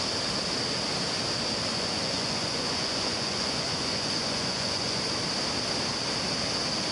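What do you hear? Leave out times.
The Iguazu Falls' cascades: a steady, loud rush of falling water, with a steady high hiss over it.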